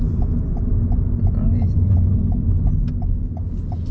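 A car's indicator clicking steadily, about three clicks a second, over the low rumble of road and engine noise inside the cabin.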